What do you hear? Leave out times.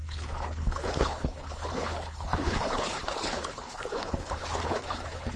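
Feet wading through a shallow, muddy stream, the water sloshing and splashing irregularly with each step.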